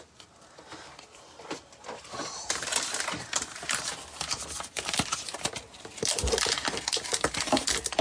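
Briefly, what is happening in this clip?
Pokémon booster packs being opened by hand: the foil wrappers crinkle and tear, and the cards rustle and tap. A few faint clicks come first.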